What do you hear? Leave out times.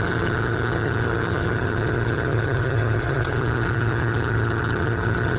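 Outboard motor pushing an inflatable boat upriver at an even throttle: a constant, unchanging drone.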